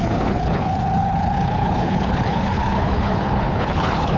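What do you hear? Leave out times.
Go-kart engine heard from the driver's seat, its pitch climbing and falling several times as the kart speeds up and slows through the corners, over a constant rush of noise.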